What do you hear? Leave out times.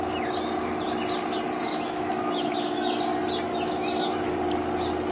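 Wild house sparrows chirping busily, a rapid stream of short chirps, over a steady low hum.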